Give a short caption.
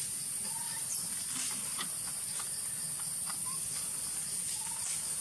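Forest ambience: a steady high-pitched insect drone.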